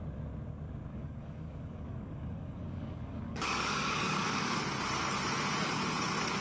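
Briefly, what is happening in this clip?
Heavy diesel engines running under load as a tractor tows a tanker truck through deep mud, a low steady rumble.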